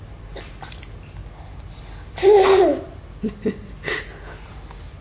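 An 8-month-old baby's voice: one loud, high half-second squeal about two and a half seconds in, followed by three short, quieter sounds.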